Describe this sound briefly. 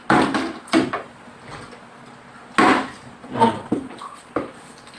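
Plastic water bottle being flipped and landing on a glass-topped table.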